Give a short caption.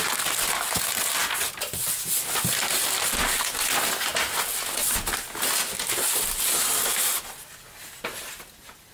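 A cardboard shipping box being cut and torn open by hand: a run of short, sharp tearing, scraping and crinkling noises.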